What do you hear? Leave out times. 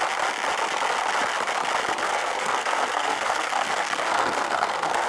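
Fireworks barrage.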